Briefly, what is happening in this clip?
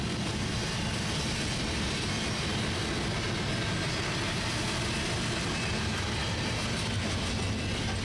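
Double-stack intermodal container train's well cars rolling past: a steady rumble and rattle of steel wheels on the rails that holds at one level throughout.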